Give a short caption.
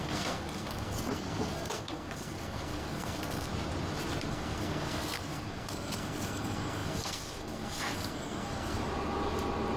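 Bakery work clatter: many short sharp knocks and clinks of metal baking trays and utensils over a steady low hum.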